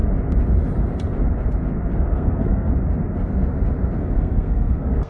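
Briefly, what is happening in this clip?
Erupting lava fountain.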